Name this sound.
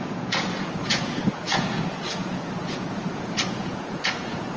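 footsteps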